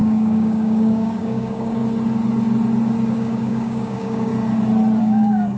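Heavy machinery engine running steadily with an even droning note. Near the end the note drops lower and the sound gets quieter, as if the engine is easing off.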